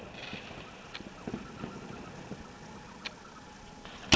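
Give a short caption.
Fireworks going off.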